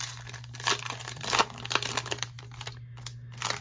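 Allen & Ginter trading-card pack wrapper being torn open and crinkled by hand: a dense run of irregular crackles that thins out after about two and a half seconds, with one last crackle near the end.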